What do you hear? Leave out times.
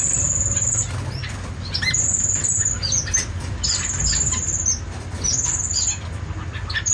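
Caged finches chirping and calling again and again, with wings fluttering as birds flit between perches.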